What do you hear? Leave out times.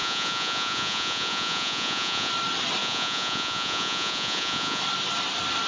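Touchless car wash gantry running over a car: a steady, loud rushing hiss of its jets with a steady high-pitched motor whine.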